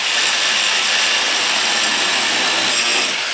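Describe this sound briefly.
Angle grinder grinding off seam welds on the steel frame rail: a steady, harsh grinding hiss.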